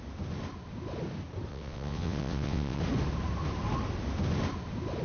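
Wind buffeting the camera microphone on a high, open snow slope: a heavy, uneven low rumble that swells and eases, fading out just before the end.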